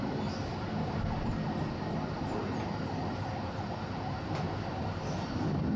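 Airbus A321-200's jet engines heard from the ground as it flies over on approach, a steady rushing roar that grows louder about five and a half seconds in.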